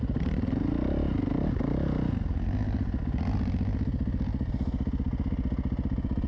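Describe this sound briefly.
Dirt bike engine running under the rider.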